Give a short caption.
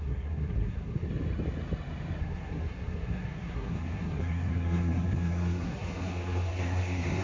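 East Midlands Railway Class 222 Meridian diesel multiple unit running past close by along the platform.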